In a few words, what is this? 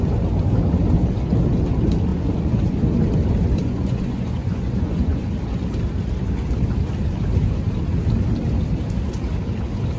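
thunder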